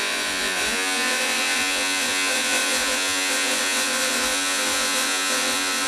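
Electric kitchen blender running on a liquid mix of eggs and milk, a steady motor whine. Its pitch steps up slightly about half a second in, then it holds steady.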